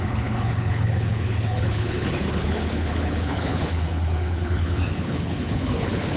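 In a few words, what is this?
freight train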